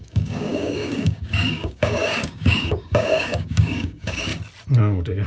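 Record 0311 shoulder plane cutting shavings from the edge of a wooden board in a quick run of about six or seven short strokes. A brief vocal sound follows near the end.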